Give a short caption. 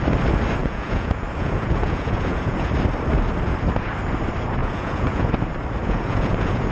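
Wind rushing and buffeting over a helmet camera's microphone on a moving motorcycle, with the motorcycle's running and road noise underneath.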